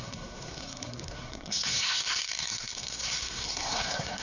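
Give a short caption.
Butter sizzling and crackling as it melts in hot canola oil in a cast iron pan over a campfire.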